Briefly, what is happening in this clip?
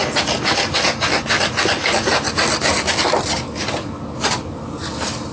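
Scissors snipping through a magazine page.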